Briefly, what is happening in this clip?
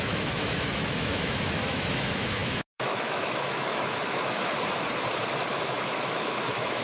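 Steady, heavy rush of a large waterfall.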